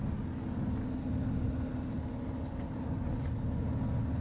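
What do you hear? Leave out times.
Freightliner Cascadia semi truck's diesel engine running steadily.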